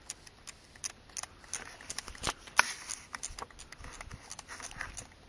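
Irregular clicks and rattles of an airsoft Thompson submachine gun's magazine being handled during a reload, with one sharper snap about two and a half seconds in.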